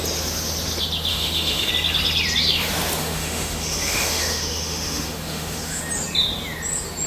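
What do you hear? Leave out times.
Several songbirds singing over one another, with short whistles and chirps.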